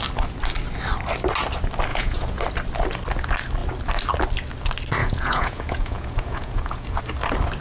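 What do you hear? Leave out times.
Close-miked eating by hand: fingers squelching rice into thick curry gravy, with wet chewing, biting and lip smacks as mouthfuls of rice, chicken and fish are eaten. A dense, irregular patter of small wet clicks that keeps going.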